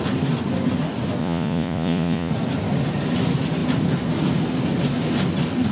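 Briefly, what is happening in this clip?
Red-and-white ŽSR passenger coaches rolling past close by.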